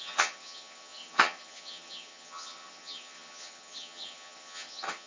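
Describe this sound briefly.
Scattered sharp clicks and taps of hands working with food and kitchenware, such as chestnut shells and a spoon against a small bowl, with faint bird chirps throughout.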